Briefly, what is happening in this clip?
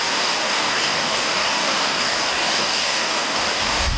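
Heavy rain pouring down steadily during a thunderstorm.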